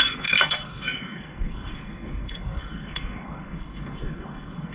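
Small metal parts clinking as they are handled: a brake-light switch screw and nut and a motorcycle brake lever. A quick cluster of sharp, ringing clinks comes in the first second, then a few lighter ticks.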